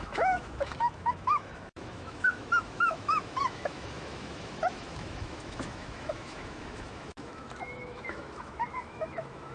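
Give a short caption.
An emergency-vehicle siren wailing.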